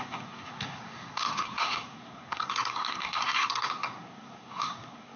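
Light plastic clicking and rattling as a tiny Playmobil toy bike is handled and snapped onto the rear of a 1/24-scale RC crawler truck, in bursts of rapid clicks with one last click about four and a half seconds in.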